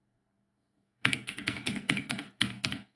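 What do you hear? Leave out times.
Fast typing on a computer keyboard, in several bursts of rapid keystrokes separated by short pauses.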